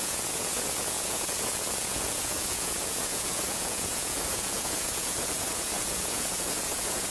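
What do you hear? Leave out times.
Steady static hiss with a faint low hum, unchanging throughout, and no distinct pouring or handling sounds standing out.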